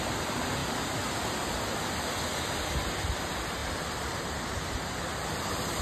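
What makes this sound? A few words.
waterfall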